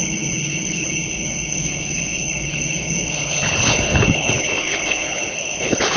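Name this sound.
cricket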